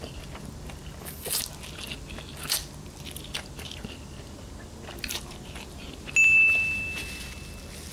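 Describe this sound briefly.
Close-up mouth sounds of chewing a mouthful of slightly firm, ramen-like instant noodles (Mi Sedaap Korean spicy chicken), with scattered sharp wet smacks and clicks.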